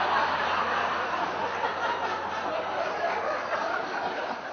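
A theatre audience laughing together: a long, sustained wave of crowd laughter that eases off slightly near the end.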